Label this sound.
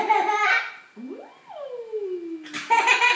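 laughter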